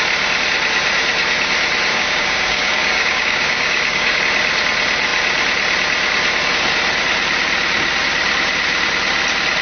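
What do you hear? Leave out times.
Band sawmill running steadily with no load, a constant mechanical drone with a steady high whine and no cutting in progress.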